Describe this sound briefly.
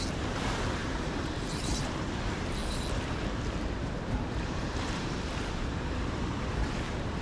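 Tailwater river flowing fast over rocks: a steady rushing noise, with brief brighter splashes now and then.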